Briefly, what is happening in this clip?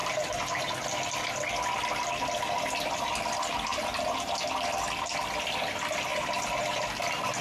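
Water trickling and splashing as it pours from a PVC pipe elbow into the pipe below in a pump-fed hydroponic channel system, with a steady hum underneath.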